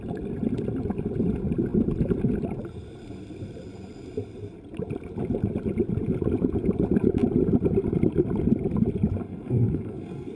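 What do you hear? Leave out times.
Muffled underwater bubbling and gurgling of scuba divers' exhaled regulator bubbles, heard through a camera housing.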